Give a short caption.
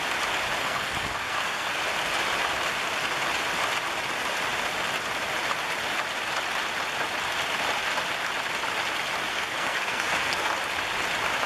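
Steady rain falling on clay tile roofs, a dense even hiss.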